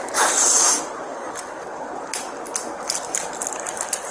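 A short rustle, then a string of small sharp clicks as an officer's hands remove a small item from a person's wrist, with the loudest click near the end.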